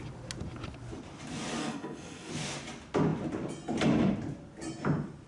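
Wooden knocks and a scraping slide as a cedar hull plank is handled and shifted against the dinghy's hull during fitting, with a few sharp knocks, the loudest about three and a half seconds in.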